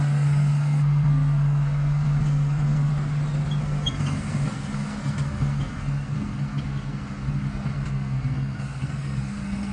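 Diesel engine of a Sakai TS150 pneumatic-tyred road roller running as it works fresh asphalt: a steady low drone, loudest in the first half and easing off later.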